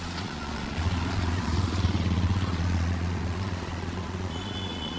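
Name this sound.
motor vehicle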